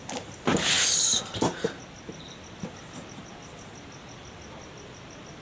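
A short rustle and a click about a second in. After that, a faint cricket chirps steadily, with high, even pulses about four times a second.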